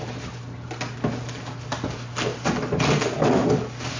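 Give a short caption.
Unpacking noises: plastic wrapping rustling and crinkling, and metal parts and cardboard knocking and clattering.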